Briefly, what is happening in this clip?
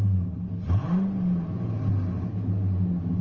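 C6 Corvette's V8 running through open exhaust pipes with the mufflers cut out: a loud steady idle, with the throttle blipped several times, each rev rising and dropping back quickly.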